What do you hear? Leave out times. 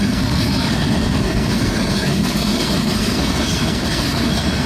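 A freight train's covered hoppers and boxcars rolling steadily past, their wheels clicking rapidly on the rails over a continuous rumble, heard from inside a car.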